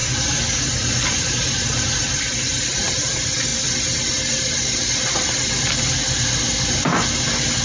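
Steady hiss with a low hum underneath, and one sharp knock about three-quarters of the way in, a knife striking a ceramic plate while sausage is cut.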